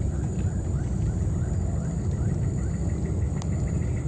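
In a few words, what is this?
animal calls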